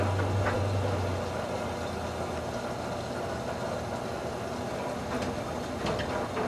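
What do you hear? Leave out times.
Whirlpool Duet WFW97HEDC front-loading washing machine in the fill and main wash of a towels cycle: water sprays into the drum as it tumbles a load of wet towels, with irregular sloshing and splashing.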